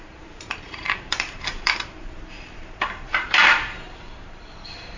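Light clicks and knocks of small kitchen containers against a steel mixing bowl as salt is tipped in from a small plastic bowl, with one louder, longer scrape about three and a half seconds in.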